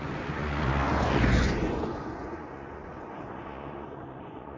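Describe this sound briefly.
A car driving past close by on a tarred road.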